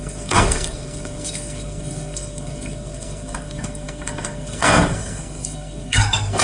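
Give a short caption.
Metal pressure-cooker pot clanking against the gas hob grate.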